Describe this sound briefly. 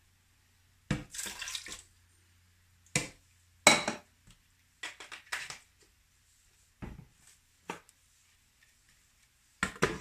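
Almond milk poured into a measuring cup and into a blender jar, with scattered sharp knocks of cups and a carton being set down on the countertop.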